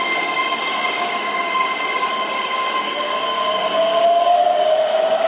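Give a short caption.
Keihan 3000 series electric train pulling away.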